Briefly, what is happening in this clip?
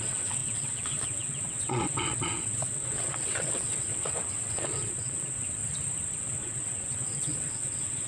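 Insects chirring steadily at a high pitch in grass, with scattered small clicks and rustles of hands working a wire snare.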